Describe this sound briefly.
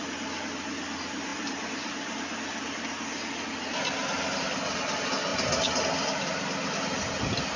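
Steady mechanical hum of a running motor, with a few sharp clicks.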